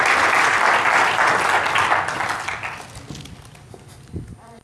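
Congregation applauding, the clapping dying away over about three seconds into near quiet, with a soft thump near the end before the sound cuts off suddenly.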